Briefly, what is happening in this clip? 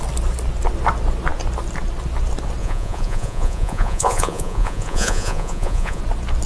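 A person eating spicy cold noodles close to the microphone: wet chewing smacks and clicks throughout.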